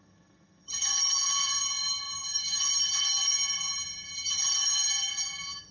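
Altar bells ringing at the elevation of the host: a bright, shimmering ring starting about half a second in, renewed with a second ring near the end, then cut off. It signals the consecration.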